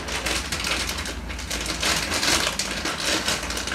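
Plastic mailing bag crinkling and rustling irregularly as it is gripped, twisted and pulled by hand to tear it open.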